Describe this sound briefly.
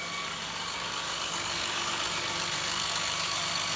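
2009 International DuraStar 4300's diesel engine idling steadily.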